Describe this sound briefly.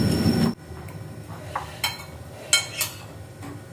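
Metal spoons clinking lightly against plates during a meal, a few scattered clinks.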